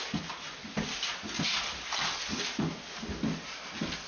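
Footsteps climbing carpeted stairs, a soft thud about two or three times a second, with a plastic shopping bag rustling now and then.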